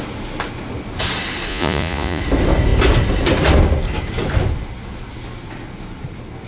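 205-series commuter train's pneumatic doors opening at a stop: a sudden hiss of air about a second in that lasts a couple of seconds, with knocks and a heavy thud near its end as the doors slide open.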